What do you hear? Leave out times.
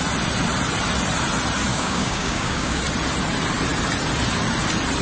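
Muddy flash-flood water rushing past in a steady torrent, a continuous noisy wash with no let-up.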